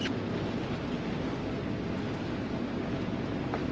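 A boat's engine running steadily while underway, heard from on board as a constant low rumble with the wash of water around it.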